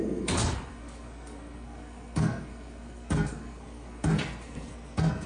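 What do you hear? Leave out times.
Heavy banging on a wooden door.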